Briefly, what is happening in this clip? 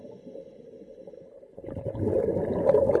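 Underwater breathing on a hookah regulator.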